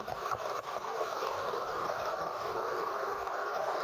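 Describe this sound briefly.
Small waterfall pouring close by: a steady, loud rush of falling water.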